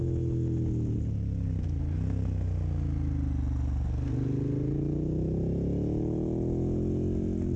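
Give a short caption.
KTM 1290 Super Adventure R's V-twin engine and exhaust heard from on the moving bike, the engine note rising under acceleration and falling off again several times over.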